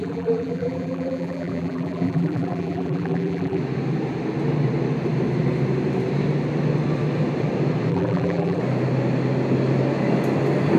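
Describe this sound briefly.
Stockholm metro C14 subway car heard from inside as it pulls out of a station.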